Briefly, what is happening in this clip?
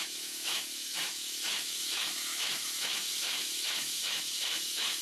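Steam locomotive pulling away.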